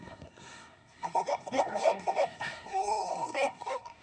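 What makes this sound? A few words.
baby laughter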